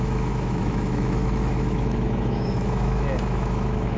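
A small engine on a bowfishing jon boat running steadily: an even, unbroken hum of several low tones.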